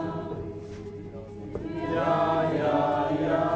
cologne, filmhaus, filmhaus choir
first performance of the cologne based filmhaus choir conducted by guido preuss - here with involved audience humm walk - recording 03
soundmap nrw - social ambiences and topographic field recordings
Deutschland, European Union